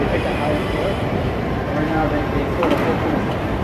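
Indistinct voices of people talking, over a steady hum of hall background noise.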